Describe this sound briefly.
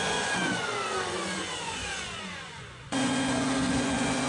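CNC router spindle whining steadily while engraving lettering with a V-bit, with the stepper motors humming in shifting pitches as the gantry moves.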